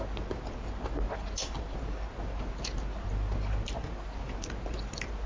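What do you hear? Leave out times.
Close-miked eating sounds: a man slurps spicy instant noodles and chews wetly.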